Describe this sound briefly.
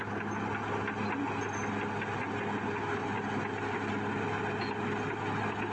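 Caterpillar D6R XL crawler bulldozer's diesel engine running under load with a steady drone.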